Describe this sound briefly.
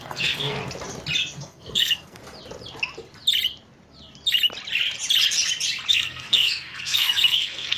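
Budgerigar warbling and chattering.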